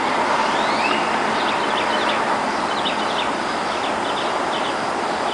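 Birds chirping in quick clusters of short high notes every second or so, with one rising whistle about half a second in, over a steady hum of distant traffic.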